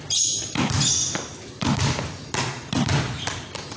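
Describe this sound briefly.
Volleyball slapped down with one hand onto a concrete floor and bouncing back up, over and over, as a wrist-snap drill.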